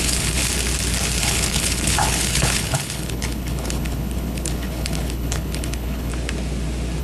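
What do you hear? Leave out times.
Garlic fried rice sizzling in a hot pan while stirred with a wooden spatula.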